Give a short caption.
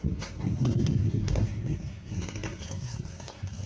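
Eating at a table: a spoon and dishes clinking and knocking.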